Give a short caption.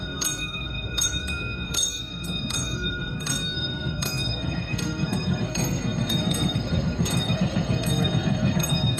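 Railroad crossing bell ringing with steady, evenly spaced strikes.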